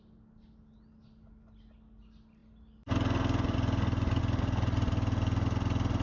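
A boat's engine comes in abruptly about two and a half seconds in and runs loud and steady. Before that there is only a low hum with a few faint high chirps.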